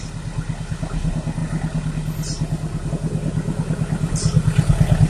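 Diesel locomotive's engine heard approaching: a steady low throbbing rumble that grows gradually louder.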